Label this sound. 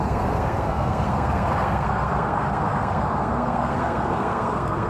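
traffic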